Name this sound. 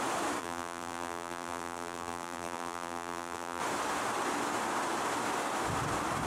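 wind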